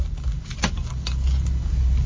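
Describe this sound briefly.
Silicone spatula stirring and scraping a wet sugar mixture around a glass bowl.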